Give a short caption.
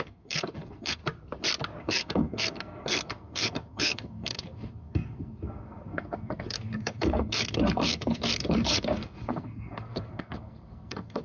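Ratchet driver with a Torx T40 bit clicking in repeated bursts as the throttle body's screws are undone, with light tool and metal handling between the bursts.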